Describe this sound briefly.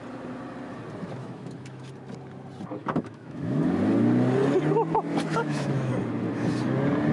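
Older car's engine: short clicks and handling noises.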